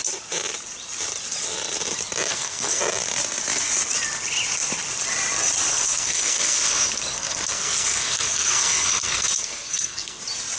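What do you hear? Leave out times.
Alpkit Soloist tent's flysheet rustling as it is pulled into shape and pegged out, coming and going, with scattered sharp clicks and knocks from the tent pegs being handled and pushed in.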